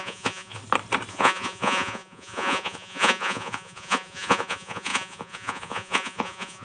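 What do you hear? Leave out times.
Brass incense-burner parts being scrubbed wet with a steel-wool pad and brush in a plastic basin: quick, irregular scratching strokes with small metallic clinks.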